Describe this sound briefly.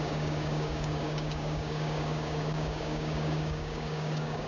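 AC Cobra replica's V8 engine running at a steady pitch under way.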